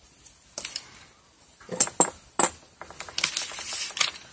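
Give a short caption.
Things being handled and moved around during tidying.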